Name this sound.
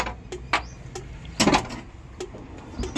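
mechanical noise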